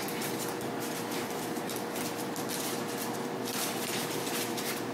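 Toy schnauzer puppies' paws and claws pattering and scrabbling on a hardwood floor as they wrestle, with a faint steady hum underneath.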